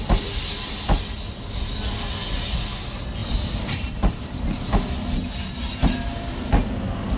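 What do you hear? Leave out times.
Electric MEMU train coaches rolling past on the adjacent track: wheels clacking over rail joints in regular pairs over a steady rumble, with a thin high wheel squeal coming and going.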